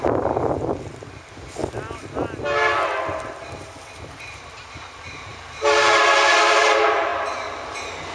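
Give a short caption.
Amtrak passenger train led by an EMD F40PH diesel locomotive sounding its air horn in three long blasts.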